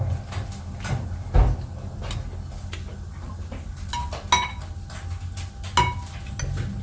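Metal cutlery clinking against a small glass bowl: light taps and scrapes, with two sharper ringing clinks in the middle about a second and a half apart.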